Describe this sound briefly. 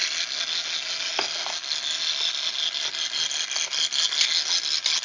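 Battery-powered pocket toy fishing game running.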